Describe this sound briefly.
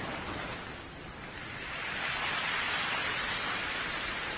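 Sea surf: waves rushing in and falling back, heard as two swells of hissing noise.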